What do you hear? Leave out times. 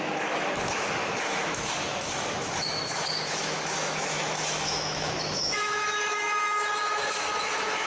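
Sounds of a basketball game in a large hall.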